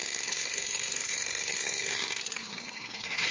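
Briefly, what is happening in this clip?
Generic electric demolition hammer (jackhammer) running continuously, its chisel pounding and breaking up a concrete curb.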